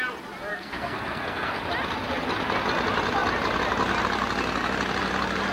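Dirt-track modified race cars' engines running at racing speed around the track, heard as a dense, steady rumble from the grandstand. A moment of PA announcer speech sits at the very start.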